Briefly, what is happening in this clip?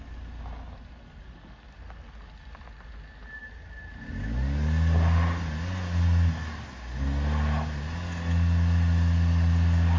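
Front-wheel-drive Audi A6's engine idling low.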